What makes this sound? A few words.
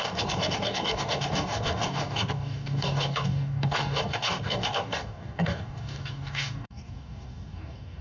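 sandpaper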